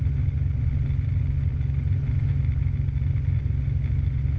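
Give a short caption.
Light helicopter's engine and rotor in steady flight, heard from inside the cabin: a loud, deep, unchanging drone.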